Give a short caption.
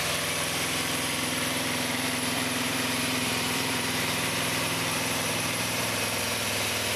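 Kawasaki ER-5's 498 cc parallel-twin engine idling steadily.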